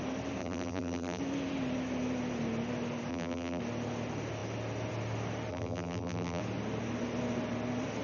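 Feed pellet mill plant machinery running: a steady mechanical hum and whirr from the electric-motor-driven machines, with a couple of tones that drift slightly in pitch.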